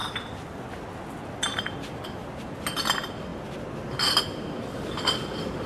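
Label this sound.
clinking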